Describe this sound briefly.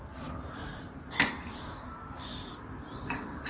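Sharp clicks and knocks around a wire birdcage.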